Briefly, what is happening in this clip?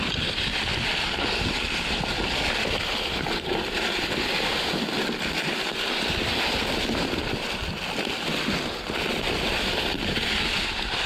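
Steady rushing, rattling noise of moving along a rough trail, with wind on the camera microphone, its level rising and falling unevenly.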